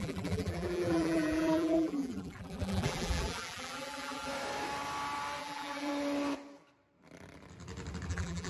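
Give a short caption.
Drag-racing motorcycle engines running loud.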